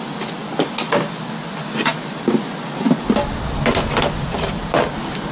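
Scattered light taps and knocks, about a dozen, from a steel square and a sun visor's board core being handled and set down on a sheet of cardboard while a visor outline is marked.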